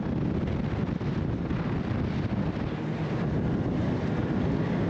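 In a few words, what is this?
wind noise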